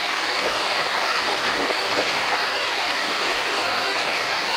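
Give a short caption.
Shallow creek water flowing steadily over rocks and through a small riffle, a continuous, even sound of running water.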